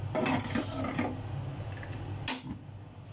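A few sharp clinks and knocks of a cooking pot being handled on a stainless-steel cooktop. The loudest comes right at the start and another near the end.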